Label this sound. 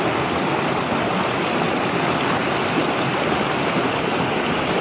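stream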